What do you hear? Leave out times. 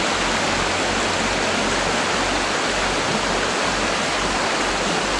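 Shallow limestone spring creek running over riffles and rocks: a steady rush of flowing water.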